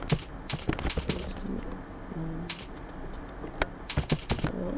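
Computer keyboard being typed on: quick runs of key clicks in short bursts, several keystrokes at a time, separated by pauses.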